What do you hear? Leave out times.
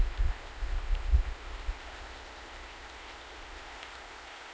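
Creek water flowing past an underwater camera.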